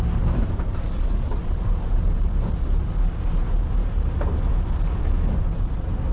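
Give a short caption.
Thaco coach cruising on a wet road: a steady low rumble of engine and tyres heard from the driver's seat, with a couple of faint clicks.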